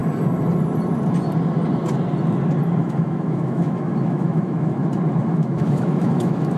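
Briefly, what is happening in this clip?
Steady cabin drone of a Boeing 777 airliner in flight, jet engine and airflow noise heard from inside the cabin, with a low, even rumble.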